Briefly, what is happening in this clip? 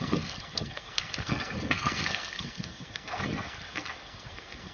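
Water splashing and sloshing in an irregular patter as a group of macaques swim, dive and play in a pool.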